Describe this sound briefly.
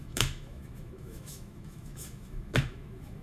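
Trading cards being handled and flipped through.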